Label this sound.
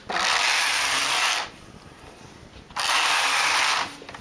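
knitting machine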